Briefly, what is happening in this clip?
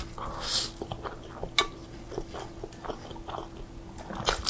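Close-up eating of saucy instant noodles (mie nyemek made from Indomie goreng): several loud slurps with chewing between them and small clicks of a metal fork against a glass dish, over a faint steady hum.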